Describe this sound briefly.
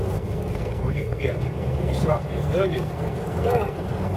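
Cabin drive noise of a VAZ-2120 Nadezhda on a dirt track: a steady low engine and road drone with the hum of its Forward Professional 139 mud tyres, which the occupants find much quieter than the VLI-5 tyres it had before.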